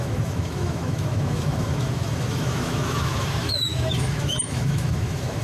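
Steady rain falling, with two brief high-pitched squeaks a little under a second apart near the end.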